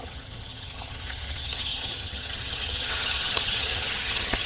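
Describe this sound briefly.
Thin potato slices sizzling in butter and fat in a frying pan as they are laid in a ring for pommes Anna.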